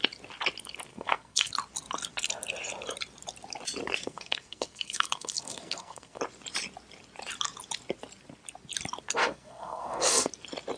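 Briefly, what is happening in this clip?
Close-miked mouth sounds of eating noodles: wet chewing and lip smacks in an irregular run of short clicks.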